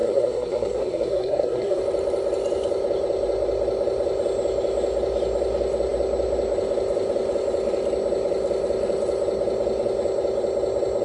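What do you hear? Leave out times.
Radio-controlled model Liebherr 946 excavator running, a steady mechanical hum, as it swings and digs its bucket into gravel.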